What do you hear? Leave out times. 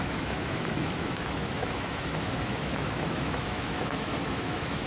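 Steady light rain.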